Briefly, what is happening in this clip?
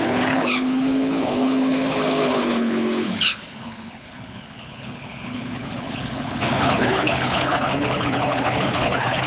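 Twin-turbo 1956 Chevrolet Bel Air drag car engine revving hard through a burnout, its pitch rising and falling.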